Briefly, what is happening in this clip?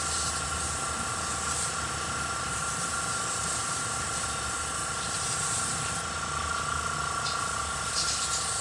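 Airbrush spraying pink paint: a steady hiss of compressed air that swells and eases slightly as the trigger is worked, over a constant low hum.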